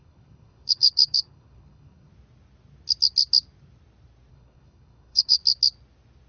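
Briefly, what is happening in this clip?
알락귀뚜라미 cricket calling, recorded at 24 °C.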